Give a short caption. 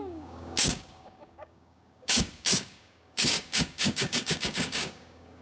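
Propane poofer firing short blasts of flame, each a sudden burst of gas and fire. Several single blasts come first.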